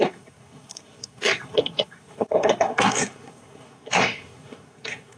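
Metal spanners clinking and clicking against the bolts and fittings of a go-kart brake master cylinder as it is being unbolted: a string of short, irregular metallic clicks and rattles.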